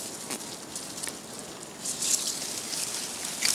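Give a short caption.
Dry leaves and twigs rustling, with scattered small crackles and snaps over a low hiss.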